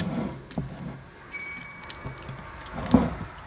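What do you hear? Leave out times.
Stiff semolina and mango cake batter being stirred by hand in a glass bowl: wet squishing and squelching.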